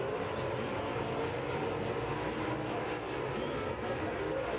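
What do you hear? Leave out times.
Dirt-track modified race cars' V8 engines running hard in a pack, the engine pitch falling and rising again as the cars pass through the turns and down the straights.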